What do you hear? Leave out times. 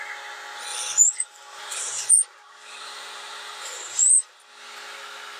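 Drill press running and boring quarter-inch holes in a wood block: a steady motor hum under the bit's cutting noise. It comes in about five short stretches that break off abruptly, each growing louder just before it stops.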